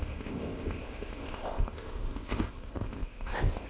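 Mountain bike being ridden up and over a log on a rocky, leaf-covered trail: tyres rolling over dirt and rock with a few sharp knocks. A steady low rumble of wind on the handlebar camera's microphone runs underneath.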